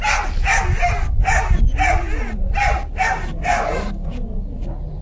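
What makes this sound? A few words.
dog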